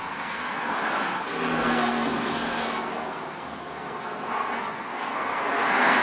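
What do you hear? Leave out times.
Road traffic passing at speed: cars and a truck go by one after another, each a rising and fading rush of engine and tyre noise.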